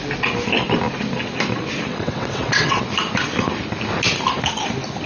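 Watermelon being chewed: soft wet mouth smacks and clicks scattered irregularly, a few sharper than the rest.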